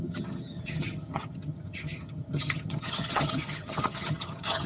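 Light clicks and taps of plastic toy kitchen pieces being handled and set against the plastic kitchen unit, a few scattered knocks with the sharpest about three and a half seconds in.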